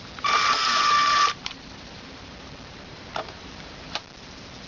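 LEGO Power Functions motor of the train's built-in switching unit whirring for about a second with a steady whine, then stopping abruptly. A sharp plastic click comes just after it, and two fainter clicks follow later.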